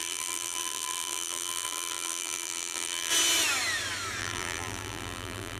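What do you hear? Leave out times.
Vacuum cleaner running with a steady whine as it sucks up dirt around the fuel-pump opening.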